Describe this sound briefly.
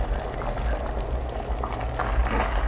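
Green gram (mung bean) stew bubbling in a pan at a boil, with many small pops, as a metal spoon stirs through it.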